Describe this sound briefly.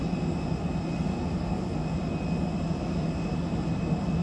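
Steady whine over a low hum from a parked Airbus A320 airliner at the gate.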